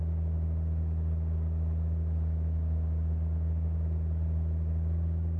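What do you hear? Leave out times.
A river boat's engine running steadily at cruising speed, a loud low drone.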